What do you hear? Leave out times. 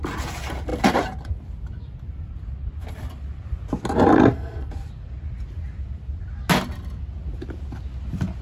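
Hands kneading and turning bread dough in a plastic bowl: irregular rubbing, squishing and scraping strokes.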